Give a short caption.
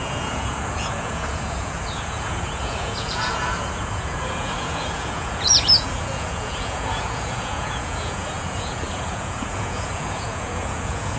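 Outdoor ambience.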